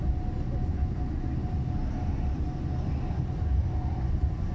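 Steady low rumble heard inside the cabin of a Boeing 777-300ER taxiing, its engines at low taxi thrust, with a faint steady tone running through it.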